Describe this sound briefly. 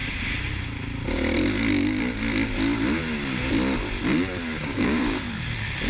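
Honda motocross bike's engine revving hard and backing off over and over as it is ridden around a dirt track, its pitch climbing and falling with the throttle and gear changes, heard close up from the rider's helmet camera.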